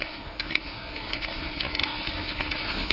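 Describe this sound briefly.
Twin Suzuki 225 outboard engines driving a catamaran at speed, approaching and passing close with rushing water and spray.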